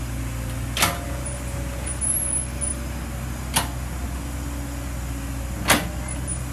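Old Caterpillar hydraulic excavator's diesel engine running steadily as it digs mud. Three sharp knocks come from the machine's digging gear, about a half, three and a half and five and a half seconds in.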